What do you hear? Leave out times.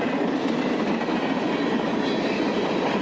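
Freight train cars rolling past: bulkhead flatcars, covered hoppers and boxcars.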